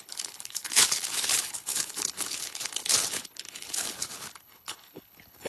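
Clear plastic packaging of a sticker pack crinkling and rustling as it is opened and the sticker sheets are slid out. The crinkling dies down about four seconds in.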